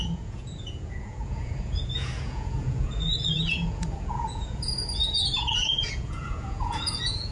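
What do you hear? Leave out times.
Babblers calling around a cage of their chicks.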